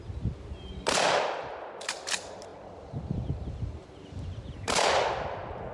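Two shots from an Akkar 612 pump-action 12-gauge shotgun firing 1.5-inch low-recoil buckshot shorties, about four seconds apart, each report trailing off in a long echo. Between the shots the pump is worked back and forward with two quick clacks.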